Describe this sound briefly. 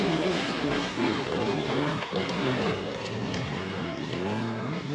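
Hard-enduro dirt bike engines revving up and dropping back again and again.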